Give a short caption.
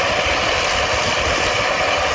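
Gleaner S77 combine harvester running while picking up swathed oats: a steady machine drone with a constant whine, growing louder as the combine draws near.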